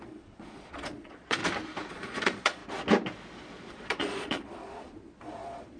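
Desktop printer pulling a sheet of sticker paper in from its rear feed tray: a run of irregular mechanical clicks and short motor whirs as the sheet is drawn down into the printer.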